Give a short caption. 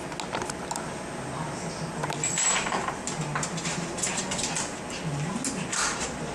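A Yorkshire terrier's claws scrabbling against a plastic baby gate as she climbs over it: a series of sharp clicks and scrapes.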